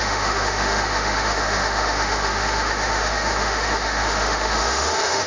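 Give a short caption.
Mercedes-Benz MB Trac 1300 Turbo's turbocharged six-cylinder diesel engine idling steadily.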